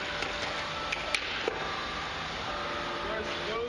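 Skateboard clacking against concrete pavement as it is picked up: about five sharp knocks in the first two seconds, over steady outdoor noise and voices.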